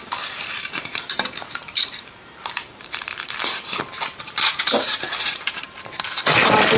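Foil wrapper of a Kinder Surprise chocolate egg rustling and crackling in small bursts as it is peeled off by hand. Near the end, a loud spell of crinkling close to the microphone as the foil is crumpled.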